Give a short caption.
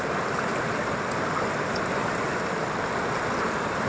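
Fast, rocky mountain river rushing steadily through rapids around boulders.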